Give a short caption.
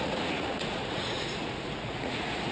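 Ice hockey play on an indoor rink: a steady hiss of skate blades on the ice, with a few sharp clacks of sticks and puck around the goal.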